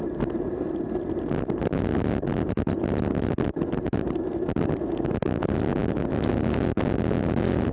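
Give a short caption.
Steady rush of wind and tyre noise from a cyclocross bike descending fast on a tarmac lane, heard through a bike-mounted action camera.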